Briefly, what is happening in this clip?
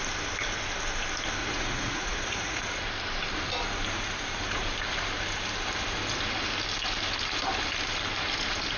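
Thin raw banana slices deep-frying in hot oil: a steady sizzle dotted with small crackles and a few louder pops.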